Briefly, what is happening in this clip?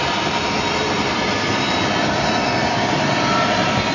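00 gauge model train pulling out of a station: a steady engine drone from the locomotive's DCC sound decoder, mixed with wheel and running noise from the track.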